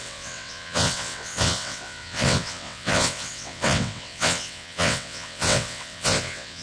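Repeated chopping blows in a steady rhythm, about ten strikes roughly two-thirds of a second apart, stopping near the end.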